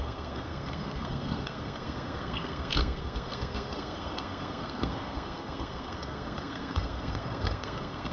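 Model railway train rolling along its track, a steady rumble and crackle of wheels on rails picked up by a camera riding on the train. One sharp click about a third of the way in.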